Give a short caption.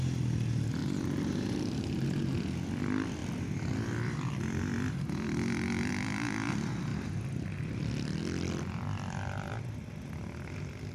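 Motocross dirt bike engines running hard on a dirt track, the engine note rising and falling again and again as the riders open and close the throttle.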